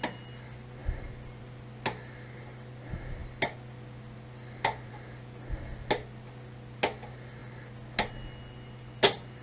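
Circuit toggle switches on a manual generator transfer switch being snapped one by one from OFF to GENERATOR: about nine sharp clicks roughly a second apart, the one near the end the loudest, over a low steady hum.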